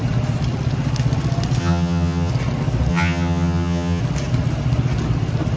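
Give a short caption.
Wheel cakes cooking at a street stall: a faint sizzle of batter on a hot griddle mould over a steady low rumble.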